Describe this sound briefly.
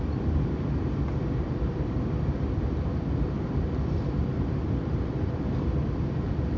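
Airbus A320 airliner's steady drone of engines and rushing air, strongest in the low range, with a faint steady hum above it.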